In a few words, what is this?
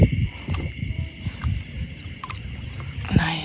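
water sloshing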